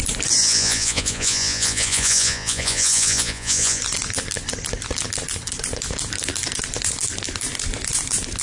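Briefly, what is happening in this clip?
Rapid, crisp ASMR trigger sounds very close to the microphone.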